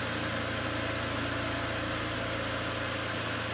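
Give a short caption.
Wood lathe running with a steady hum and hiss while a hand-held lathe knife takes a light shaving cut on the spinning wooden spindle, hardly touching the wood.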